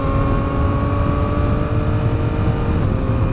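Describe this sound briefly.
Yamaha MT-09 SP inline three-cylinder engine running under way, heard with the rider. Its pitch climbs slowly and drops in steps several times as the throttle and gears change, over a steady rush of wind and road noise.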